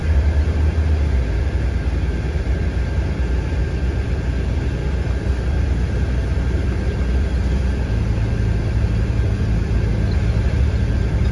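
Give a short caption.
Inside a moving 2017 IC CE school bus: the bus's engine and drivetrain drone low under road noise, with a thin steady high whine. The engine note shifts pitch a couple of times as the bus changes speed.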